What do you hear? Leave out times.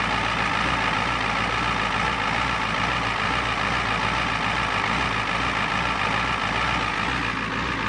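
1993 Ford F-250's 7.3-litre IDI non-turbo V8 diesel idling steadily. Its owner says the injection pump and fuel pump are going out on it.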